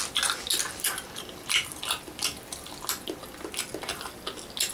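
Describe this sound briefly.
Close-up eating sounds: chewing and crunching on fried fish eaten by hand, with many short sharp clicks from the mouth and food throughout.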